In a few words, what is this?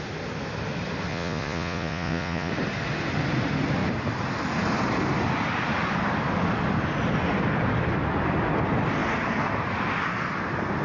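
turboprop aircraft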